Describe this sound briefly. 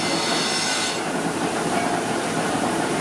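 Steady, loud din of factory machinery working metal pressure cooker bodies.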